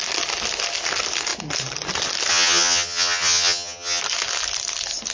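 Clear plastic bags crinkling as hands handle and fold them, an irregular crackling with short pauses.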